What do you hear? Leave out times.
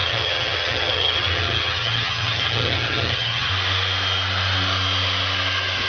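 Corded electric car polisher with a foam pad running steadily against a car's painted door panel, with a low hum and a high whine.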